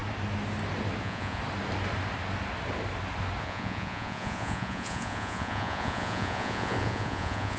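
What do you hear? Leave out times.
Steady low rumble of road traffic crossing the highway bridge, with a low hum that holds through the whole stretch.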